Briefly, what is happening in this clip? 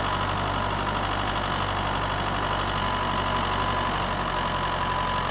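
Tractor engine running steadily under load.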